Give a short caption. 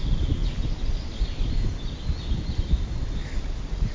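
Wind gusting across the microphone as a low, rumbling buffet that swells and eases, with small birds chirping and trilling over it.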